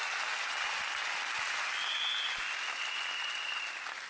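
A large audience applauding, swelling and then slowly dying away, with a faint high tone about halfway through.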